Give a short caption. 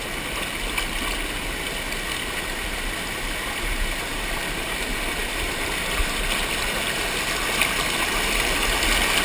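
Mountain stream rushing over boulders and a small cascade, a steady sound of running water.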